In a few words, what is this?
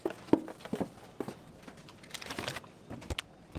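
plastic packaging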